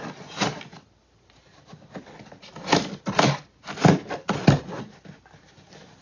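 Packing tape on a cardboard box being slit with a scissor blade and torn free: several short, sharp rasps and rips, most of them bunched in the middle, with the cardboard knocking under the hands.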